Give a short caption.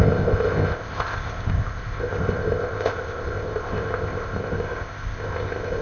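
A small motor droning at a steady pitch in three long stretches with short breaks, over a constant low rumble.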